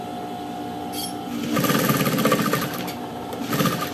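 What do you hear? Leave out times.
Sewing machine stitching knit-fabric strips onto a rug in a few short runs of rapid needle strokes, with pauses between.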